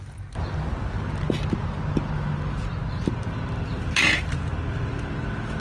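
A metal spatula clanks once, loudly, against an empty steel wok about four seconds in. A few light clicks come before it over a steady low background noise.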